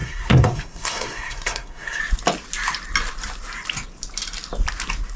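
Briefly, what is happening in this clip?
Water splashing in a plastic washbasin as an infant is washed by hand: a string of short, sharp sounds.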